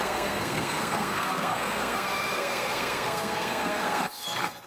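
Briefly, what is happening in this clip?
Steady machinery noise from an automated assembly line: a dense hiss with a faint high whine.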